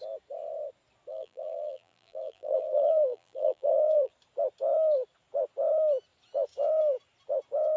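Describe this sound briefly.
Spotted dove cooing.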